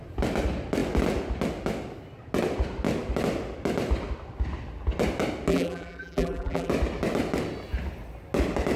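Fireworks display: shells bursting in quick clusters of sharp bangs, with a low rumble between them.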